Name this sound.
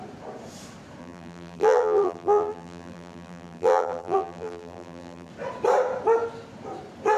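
dog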